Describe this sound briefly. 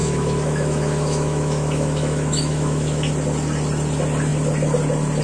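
Boyu ACQ-906 12-volt DC diaphragm air compressor running with a steady hum while it aerates aquarium tanks, with air bubbling and small splashes at the water surface.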